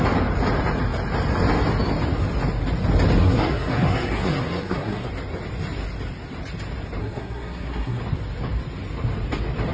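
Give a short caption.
Tornado winds passing close by: a loud, continuous rush of wind buffeting the microphone, heaviest in the low end, with scattered knocks of flying debris.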